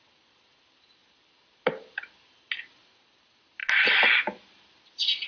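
Handling noise at a laptop microphone: after a quiet start, a few sharp clicks and knocks about two seconds in, a louder knock with a short rustle just before four seconds, then brief hissing rustles.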